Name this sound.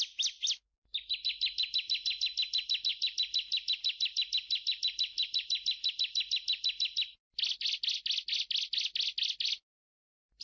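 songbird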